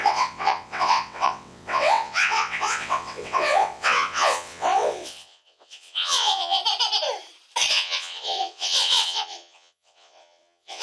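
A baby laughing hard in rapid, repeated bursts. About five and a half seconds in it changes to a toddler's higher-pitched laughter, coming in separate fits with short pauses between.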